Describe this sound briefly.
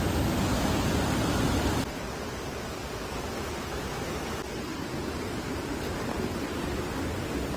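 Steady rushing of a waterfall.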